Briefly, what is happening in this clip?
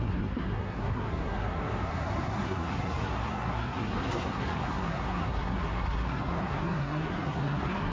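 City street traffic: cars and larger vehicles running and passing, over a steady road noise.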